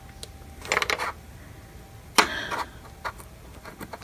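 Small handling sounds of a paintbrush being dipped and knocked in a plastic bottle cap: a brief rustle about a second in, then one sharp click about two and a half seconds in, the loudest sound, followed by a few faint ticks.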